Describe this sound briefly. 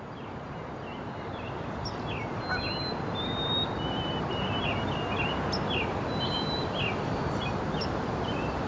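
Songbirds chirping and whistling, many short calls and held notes, over a steady outdoor background hum.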